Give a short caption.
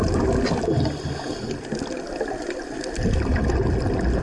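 Scuba regulator exhalations heard underwater.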